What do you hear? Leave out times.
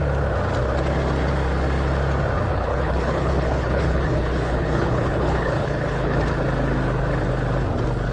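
Dirt bike engine running under varying throttle, its pitch wavering up and down.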